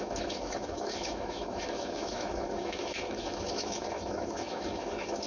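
Lemon half squeezed by a gloved hand over a bowl of raw shrimp: faint juice drips and small wet clicks, with one sharper tick about three seconds in, over a steady low background hum.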